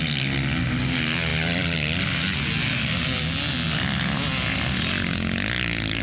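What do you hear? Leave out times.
Several motocross motorcycles racing on a dirt track, their engines revving up and down over and over as the riders accelerate, shift and pass close by.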